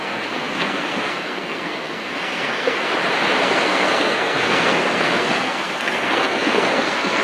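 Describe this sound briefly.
Ocean surf breaking and washing up a beach.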